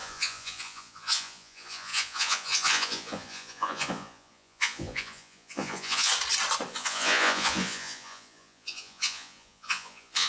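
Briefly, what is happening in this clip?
Uneven runs of plastic clicking and rattling as a ThinkPad T530 keyboard is handled, fitted into the laptop and pressed down into place.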